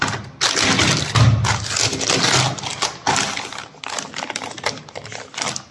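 Clear plastic zip-lock bag crinkling and crackling as it is handled, in irregular spells with short pauses.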